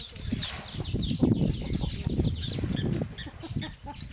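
Wind buffeting the microphone with a loud, uneven low rumble, while birds chirp repeatedly in the background.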